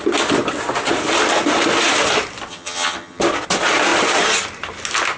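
Crumpled brown kraft packing paper crinkling and rustling as it is pulled out of a cardboard box. The sound comes in irregular handfuls, with a short lull about two and a half seconds in.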